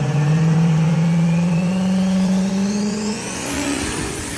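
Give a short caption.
Turbocharged diesel pickup engine revving as it pulls away.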